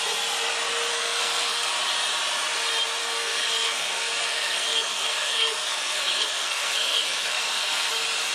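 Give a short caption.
Handheld electric rotary carving tool running steadily with a burr bit grinding into a small wooden heart: a constant high motor whine under a rough rasp of the burr cutting wood.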